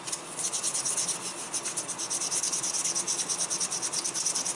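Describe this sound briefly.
Fine-grit foam sanding stick rubbed in rapid back-and-forth strokes over a plastic model kit leg, smoothing hardened putty over its seams.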